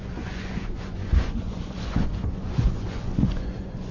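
Wind buffeting the microphone in gusts, with four dull low thumps, the loudest about one and a half seconds in, over a faint steady hum.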